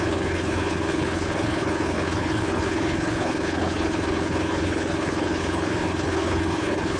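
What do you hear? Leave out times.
Boat's outboard motor running steadily at low revs, holding an even pitch.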